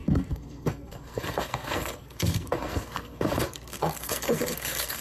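Plastic wrapper of a Hot Pocket crinkling as it is handled close to a phone microphone, with scattered knocks and bumps from the phone being moved about.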